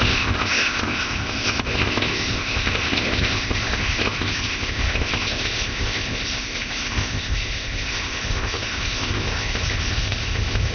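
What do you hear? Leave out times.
Santa Cruz Hightower LT mountain bike riding downhill on a dirt trail: knobby tyres rolling over dirt and loose rock, with a steady rush of wind on the microphone.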